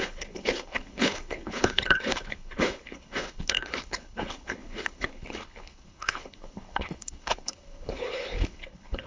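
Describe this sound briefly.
Close-miked eating: a person chewing and crunching pink balls spooned from a bowl of milk, with many sharp, irregular crunches.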